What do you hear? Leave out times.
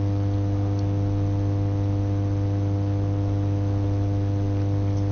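Biting and chewing a soft, filled steamed bao bun.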